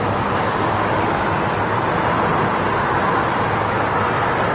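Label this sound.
road traffic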